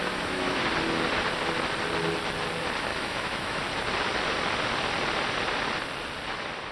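Steady rushing noise of an RC car driving on asphalt, picked up by its onboard camera: wind and tyre noise. It fades and cuts off shortly before the end.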